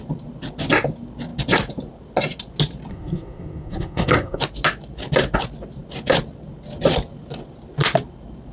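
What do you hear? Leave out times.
Chef's knife slicing a raw sweet potato into thick rounds on a wooden cutting board.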